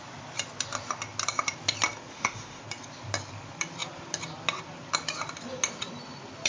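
Irregular sharp clinks and taps of a utensil against a metal bowl and steel karahi as yogurt is scraped out into the pan of chicken and spices.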